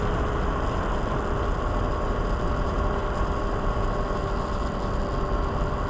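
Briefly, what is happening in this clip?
A micro RC plane's electric motor and propeller whine steadily, heard from the onboard camera under heavy wind rush on the microphone.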